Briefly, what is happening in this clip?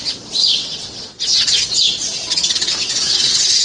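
A graphite pencil scratching across paper, recorded close: quick runs of short strokes with brief pauses between them.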